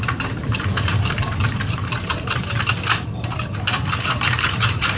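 Wire balloon whisk beating a runny egg-yolk, sugar and cornstarch mix in a stainless steel bowl, its wires clicking rapidly against the metal sides. The clicking gets faster after about four seconds.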